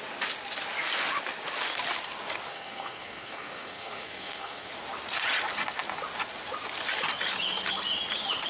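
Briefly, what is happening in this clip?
Steady high-pitched drone of insects.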